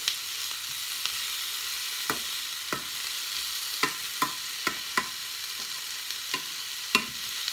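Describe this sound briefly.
Whole prawns and chopped red onion sizzling in a stainless steel frying pan, with a steady frying hiss. A metal spoon scrapes and clinks against the pan as they are stirred.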